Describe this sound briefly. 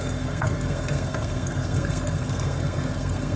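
Hamburger steak patties sizzling and crackling in oil in a nonstick frying pan, with scattered clicks as a spatula turns them, over a steady low hum.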